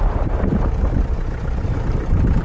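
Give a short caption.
Open Mahindra jeep's engine running as it drives on grass.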